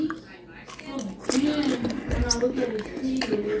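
A person's voice, quiet and low, with a few faint clicks, the clearest about one and a half seconds in and again near the end.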